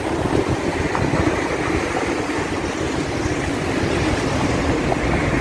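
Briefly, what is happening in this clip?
Steady, gusty rush of wind on the microphone of a camera carried on a moving bicycle, mixed with the wash of surf and street traffic.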